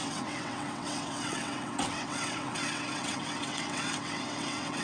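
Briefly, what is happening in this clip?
Small electric motor of a cat teaser toy whirring steadily.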